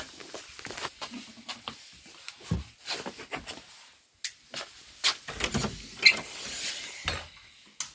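Scattered faint clicks, knocks and rustling with a few dull thumps: handling noise of a phone being moved about while it films.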